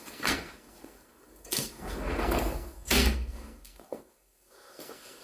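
Balcony door being shut: a couple of knocks and rattles, then a loud thud a little over two and a half seconds in as it closes.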